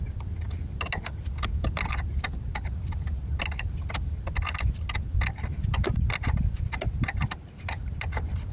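Irregular metallic clicks and clinks of an open-end wrench being worked on a fastener in a truck's engine bay, a few light clicks a second, over a low steady background rumble.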